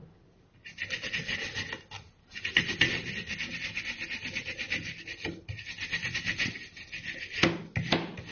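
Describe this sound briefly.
A stiff brush scrubbed rapidly back and forth over a circuit board, cleaning flux residue off the pads where an IC has just been desoldered.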